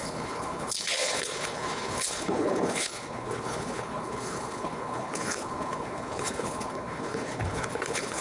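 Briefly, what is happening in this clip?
Masking tape being pulled off the roll and torn into short strips, with rustling and pressing as the strips are folded over the rim of a stainless steel tumbler. The tearing comes as several short bursts spread through, in clusters, over a steady faint tone.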